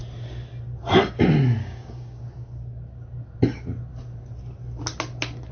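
A person coughs once, about a second in, the loudest sound here. Several short sharp clicks and taps come before and after it, over a steady low hum.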